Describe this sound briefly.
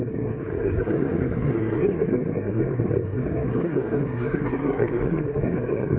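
Underwater rumble and gurgling of scuba divers' exhaled regulator bubbles, heard through an underwater camera housing, with a few sharp clicks.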